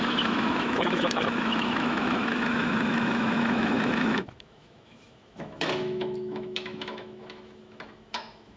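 Bernardo Profi 400 V metal lathe running while a parting tool cuts off the workpiece: a loud, steady cutting noise over a hum that stops suddenly about four seconds in. A fainter hum follows and fades, with a few light clicks near the end.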